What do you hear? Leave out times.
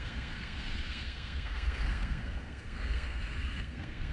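Skis hissing and scraping over packed, groomed snow on a downhill run, the scraping swelling and fading over and over, with a steady rumble of wind on the microphone underneath.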